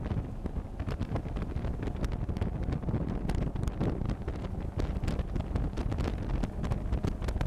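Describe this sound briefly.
Mazda MX-5 race car's four-cylinder engine running hard, heard from inside the open cockpit with heavy wind buffeting on the microphone.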